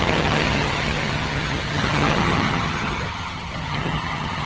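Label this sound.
wind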